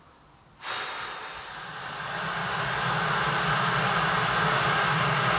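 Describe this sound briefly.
A few light knocks of kitchenware.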